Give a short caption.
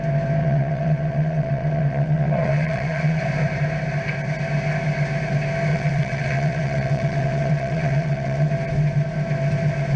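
McHale C460 straw chopper running off a Deutz-Fahr DX 4.70 tractor (air-cooled four-cylinder turbo diesel), chopping and blowing out straw: a steady low hum under a steady whine.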